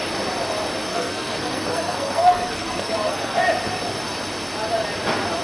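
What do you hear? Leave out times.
Distant, scattered shouts and calls of footballers on an open pitch over a steady hiss.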